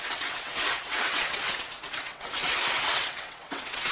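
Wrapping paper being torn and crumpled off a present, a run of crackling rustles in several bursts.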